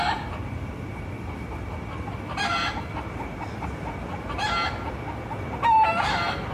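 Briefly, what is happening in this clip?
Roosters crowing: four short crows, the first and last loud, two fainter ones in between.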